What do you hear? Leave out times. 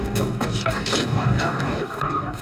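Cleaver chopping on a wooden cutting board, slicing a carrot into rounds.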